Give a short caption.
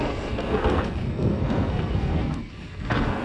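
Wind noise on the camera microphone and tyre noise on dirt as an electric mountain bike rides fast down forest singletrack. Frequent knocks and rattles come from the bike over bumps.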